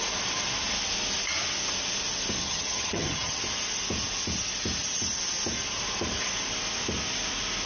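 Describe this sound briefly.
Steady hiss of factory-floor background noise.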